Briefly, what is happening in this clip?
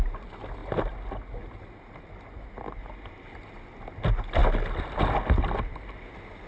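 Whitewater rapids rushing and splashing against a kayak, with short splashes from the water and paddle.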